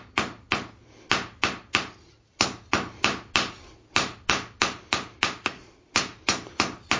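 Hand hammer striking a red-hot bar on an anvil, about three blows a second with a light ring after each and a few brief pauses, drawing the bar out to an even taper.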